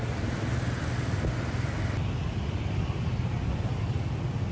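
Steady, loud din of motor-scooter traffic, mostly low rumble, heard from the pillion seat of a motorbike taxi riding among many scooters.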